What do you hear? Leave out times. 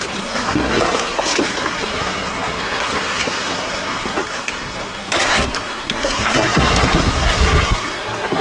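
Kayak being paddled on the sea: water splashing and lapping around the paddle and hull. Gusts of wind buffet the microphone a few times.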